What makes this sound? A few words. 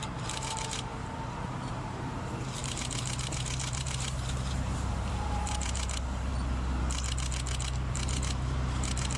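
camera shutter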